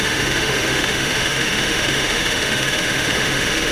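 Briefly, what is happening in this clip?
Helicopter's turbine engine and rotor running steadily at ground idle, heard from inside the cockpit, with a whine of many steady tones.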